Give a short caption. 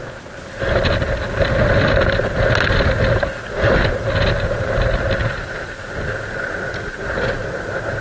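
Wind gusting on the microphone in uneven low rumbles over a steady hum.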